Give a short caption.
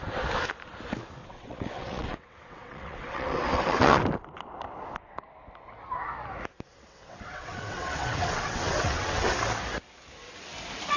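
Water rushing and a rider sliding fast through an enclosed water-slide tube, with wind on the microphone.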